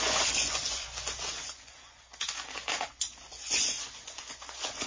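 A teal mailing package being opened by hand: irregular crinkling and rustling of the packaging, with a few sharper tearing crackles.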